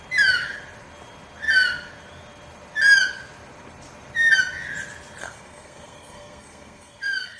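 Yellow-throated toucan calling: five short calls, each sliding down in pitch, spaced about a second and a half apart with a longer pause before the last.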